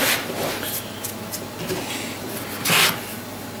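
Handling noises as a metal-framed Delft clay casting mold is worked on a workbench: a short rustling scrape at the start, a few faint clicks, and another brief rustle about three seconds in.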